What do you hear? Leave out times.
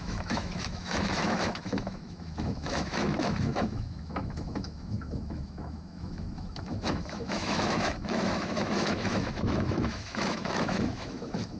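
Irregular knocks and rustles of rope and sail being handled aboard a small wooden sailing boat, over a low wind rumble and water against the hull.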